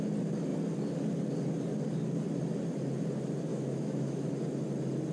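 A steady low rumble with a faint hum in it.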